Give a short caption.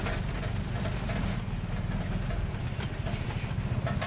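Mototaxi's small motorcycle engine running steadily under way, heard from inside the passenger cab, with frequent short knocks and rattles.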